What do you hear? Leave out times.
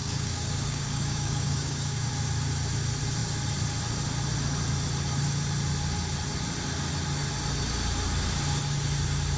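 Paper mosquito coil production line machinery running.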